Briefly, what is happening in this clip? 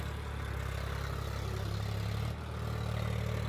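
Powertrac 434 tractor's three-cylinder diesel engine working under load, hauling a heavily loaded brick trailer.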